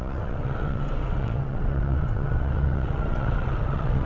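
Motorcycle on the move: a steady rumble of engine and riding noise, with a faint whine that drifts a little in pitch.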